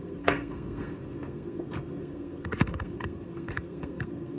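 A few light clicks and taps of a hand handling a plastic Raspberry Pi case and its USB cables, over a faint steady hum. The clearest click comes about half a second in, and a quick run of ticks follows near the middle.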